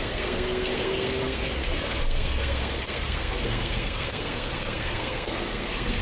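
Steady rushing, water-like noise, with one soft thump about two seconds in.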